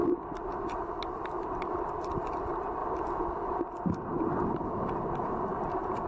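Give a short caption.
Muffled underwater noise picked up through a camera's waterproof housing: a steady dull rush of moving water with a few louder swells, and many short sharp clicks scattered throughout.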